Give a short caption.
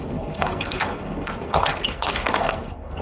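Water splashing at a bathroom sink as a face is washed, in short irregular splashes.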